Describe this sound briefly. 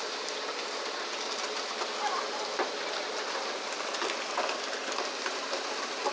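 Steady rush of water spray and wash along a pole-and-line tuna boat's hull.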